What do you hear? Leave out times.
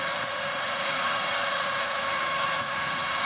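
A machine running at a steady speed: an even mechanical drone with a constant high-pitched whine, unchanging in pitch or level.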